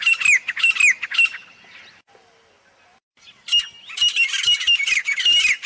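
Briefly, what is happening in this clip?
Grey francolins calling: loud, shrill notes repeated rapidly in long runs, each note dropping slightly in pitch.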